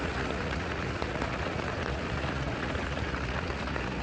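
Steady rain falling, with scattered sharp drop ticks.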